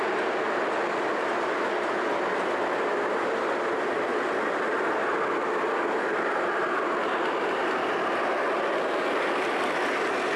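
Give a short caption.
Lionel model of a Pennsylvania Railroad Centipede diesel locomotive running along the layout's track, with a steady running noise of its wheels on the rails and its motor.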